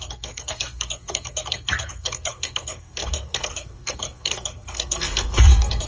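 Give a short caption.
Weight-driven Hubert Herr Black Forest cuckoo clock ticking steadily, its pendulum and escapement making faint, even clicks.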